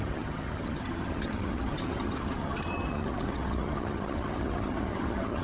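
Small metallic clicks and taps as two stainless steel pieces are handled and positioned in pliers, a cluster of them between about one and two and a half seconds in, the sharpest about two and a half seconds in, over a steady low hum.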